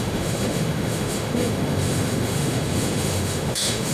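Marker pen writing on a whiteboard: faint rubbing strokes of the tip on the board. A brief sharp hiss stands out near the end.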